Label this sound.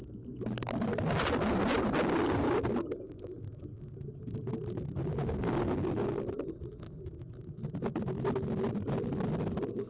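scuba bubbles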